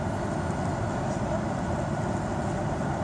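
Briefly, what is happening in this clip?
Steady cabin noise inside a Boeing 737-800 in flight: the CFM56-7B turbofans and the airflow over the fuselage making an even rushing noise with a faint steady whine, the aircraft low on its descent toward landing.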